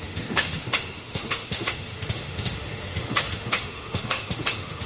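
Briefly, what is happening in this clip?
Passenger train of ICF coaches rolling past, wheels clattering over rail joints in a steady clickety-clack with many sharp clicks.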